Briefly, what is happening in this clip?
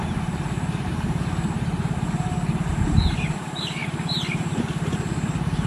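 A small engine runs steadily in the background with a low, even pulsing.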